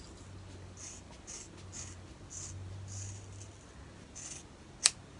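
Scissors working at a thick braid of hair: a string of short, faint rasping strokes, then one sharp snip about five seconds in. The blades are struggling to cut through the thick braid.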